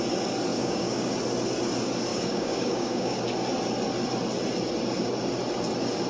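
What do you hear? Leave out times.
Steady mechanical room hum and hiss.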